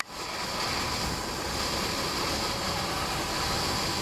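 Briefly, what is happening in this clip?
Sport motorcycle at speed on a racetrack. The engine's pitch slowly rises and falls under heavy wind noise on a bike-mounted camera.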